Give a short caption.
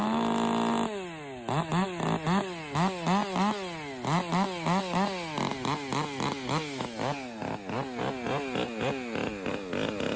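Two-stroke STIHL chainsaw running after a restart without fast idle, the throttle blipped up and down repeatedly.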